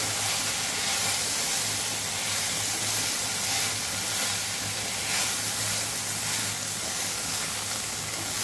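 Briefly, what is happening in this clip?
Onion, capsicum, carrot and shredded chicken sizzling in oil in a nonstick pan while a wooden spatula stirs and tosses them: a steady frying hiss with soft repeated scraping strokes, over a steady low hum.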